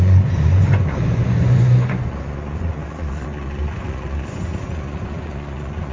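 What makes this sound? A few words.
truck engine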